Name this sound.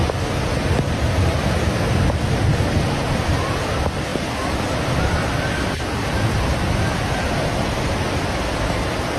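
rain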